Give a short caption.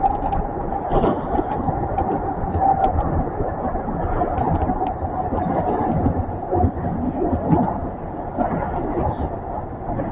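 Kintetsu train running through a subway tunnel, heard from inside the front car: a steady rumble with a sustained high tone and scattered light clicks from the wheels and track.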